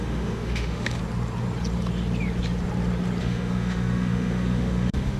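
A steady low motor-like hum, with a few small clicks and crackles as boiled eggshell is peeled by hand and some short high chirps.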